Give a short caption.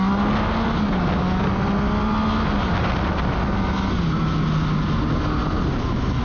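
Yamaha FZ-09's inline three-cylinder engine through a full Akrapovič exhaust, heard from the rider's seat while riding, over wind noise.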